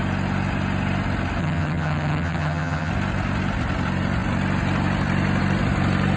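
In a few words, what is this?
tractor engine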